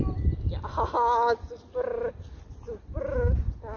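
Three short, high-pitched voice calls: the loudest about a second in, another at two seconds, and one near three and a half seconds. They sound over an uneven low rumble.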